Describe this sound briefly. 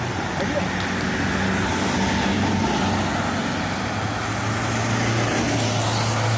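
Road traffic: motor vehicles passing one after another, engine and tyre noise swelling loud and fading several times, with voices mixed in.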